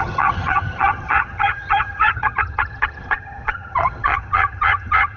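Hunter's turkey call giving a long run of hen-style yelps, about three quick notes a second, bunching faster for a moment midway, to get gobblers to answer.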